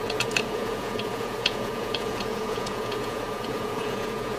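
Light, irregular clicks and ticks of a small screwdriver driving an M3 screw into a nut through a circuit board, with metal parts being handled, over a faint steady hum.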